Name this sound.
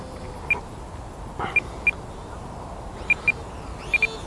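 radio transmitter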